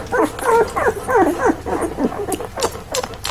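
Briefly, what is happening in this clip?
Chocolate Labrador puppies, about eleven days old, squeaking and whimpering while nursing.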